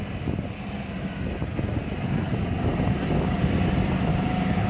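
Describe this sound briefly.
Small engine of a light vehicle running steadily while it is ridden along a road, with a faint steady whine over a low rumble and a few brief dips in level.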